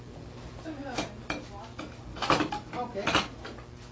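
Dishes and cutlery clinking and clattering as they are handled, with a few sharp knocks in the second half.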